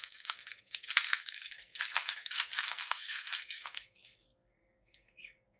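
Foil wrapper of a Pokémon Sun & Moon booster pack being torn open and crinkled by hand: a dense crackling rustle for about four seconds, then only a few faint light ticks as the cards come out.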